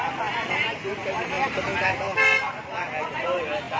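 A vehicle horn gives one short honk of about half a second, a little past the middle, over a crowd of people talking in the street.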